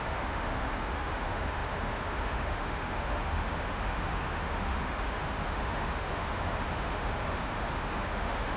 Wakefield Westgate train station, Wakefield, UK - Wakefield Westgate station
Sitting on the platform, waiting for a train.
December 2016